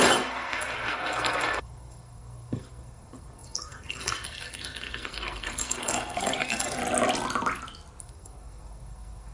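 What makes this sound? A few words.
marble run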